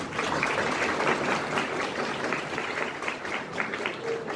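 A roomful of students applauding: clapping that starts all at once, dense at first, then thins to scattered separate claps near the end.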